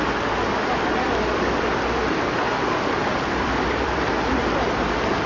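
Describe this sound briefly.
Shallow stream water rushing over a low rocky weir: a steady, unbroken splashing rush.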